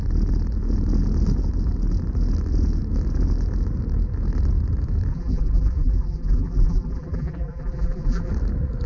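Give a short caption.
Steady wind rush on the microphone of a camera mounted on a road bike riding at speed, with tyre noise on a concrete road.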